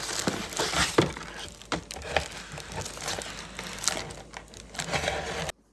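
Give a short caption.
Honeycomb kraft paper wrapping crinkling and crackling as a twine-tied package is handled, with many sharp crackles.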